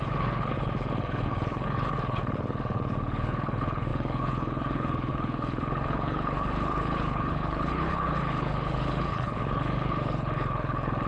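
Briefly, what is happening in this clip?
Royal Enfield Classic 350 single-cylinder motorcycle engine running steadily as the bike is ridden over loose sand.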